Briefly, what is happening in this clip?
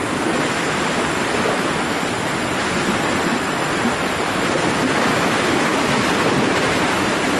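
Sea surf washing onto a beach: a steady rush of noise that swells and eases slowly, with no clear break between waves.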